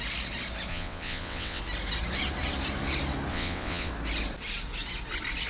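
Monk parakeets squawking: a dense, steady stream of harsh, rapidly repeated calls from the colony, over a low steady rumble.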